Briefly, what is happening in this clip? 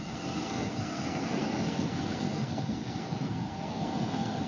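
Wind buffeting the microphone, a steady low rushing rumble that rises and falls, over the faint steady hum of a passing tanker's and its harbour tugs' engines.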